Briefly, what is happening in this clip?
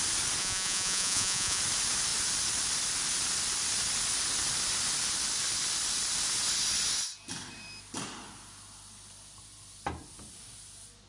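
CO2 laser cutter cutting through 20 mm wood, its air assist hissing loudly and steadily from the cutting head.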